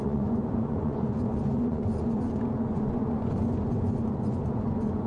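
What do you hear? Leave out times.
Steady road and engine noise inside a Scion tC at freeway speed.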